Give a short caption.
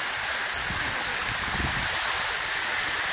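Thermal spring water running steadily over the travertine terraces, a continuous rushing hiss.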